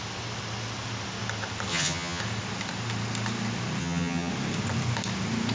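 Koden TA-1000 step-down transformer humming steadily with mains hum while energised, the hum growing louder after about the halfway point. A few sharp clicks come as multimeter probes are pushed into its outlet.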